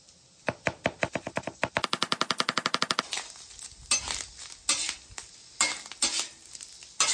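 Chef's knife rapidly mincing ginger on a cutting board, a fast, even run of chops for about two and a half seconds. Then a metal spatula scrapes and knocks on the flat-top griddle as chunks of pork belly are pushed across it.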